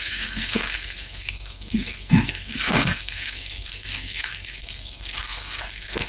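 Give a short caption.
Bubble wrap crinkling and rustling as hands handle and pull it open around a phone LCD screen, with scattered crackles.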